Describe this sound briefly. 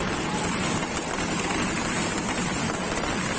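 Large ground fountain firework spewing a column of sparks: a steady, loud rushing hiss with no separate bangs.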